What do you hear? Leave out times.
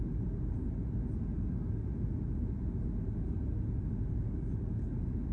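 Jet airliner cabin noise heard at a window seat during the approach descent: a steady, loud low rumble of engines and rushing air that does not change.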